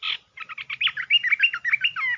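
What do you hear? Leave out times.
Bulbuls (olive-winged bulbul) calling in long bursts of rapid chattering notes.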